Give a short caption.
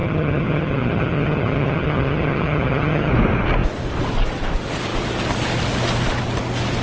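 Loud, steady rush of whitewater rapids, with wind buffeting the microphone.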